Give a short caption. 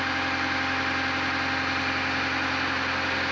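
Water-well drill rig's engine and hydraulic power unit running steadily at a constant speed, an even mechanical drone with a fixed hum.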